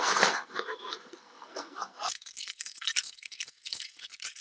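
Corrugated cardboard being rolled up tightly by hand on a tabletop: faint rustling and scraping, then a run of small crackles from about two seconds in.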